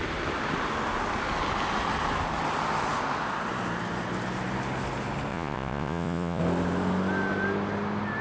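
Jaguar F-Type convertible driving past with tyre noise, then accelerating away, its engine note rising in pitch and loudest about six and a half seconds in.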